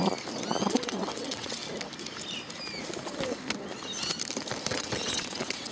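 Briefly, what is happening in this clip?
Pigeons pecking at mixed seed inside a clear plastic bottle: a dense, irregular run of hard taps and rattling grain.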